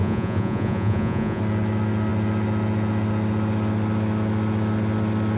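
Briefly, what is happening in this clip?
Caprice 21 ultralight's engine and propeller droning steadily in cruise, heard from the cockpit.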